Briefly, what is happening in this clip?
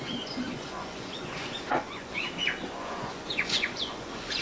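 Small birds chirping and twittering in short, quick calls.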